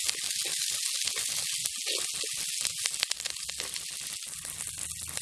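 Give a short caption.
Chopped onions, green chillies and curry leaves sizzling and crackling in hot oil in a clay pot while being stirred with a steel spatula.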